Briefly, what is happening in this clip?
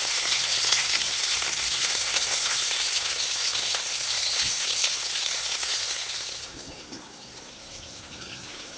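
Floured tilapia frying in hot oil in a wok, a steady sizzle with crackles of spitting oil.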